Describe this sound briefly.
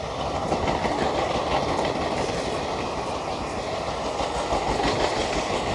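Indian Railways express passenger coaches rolling past at speed, wheels clattering over the rail joints with a steady rumble.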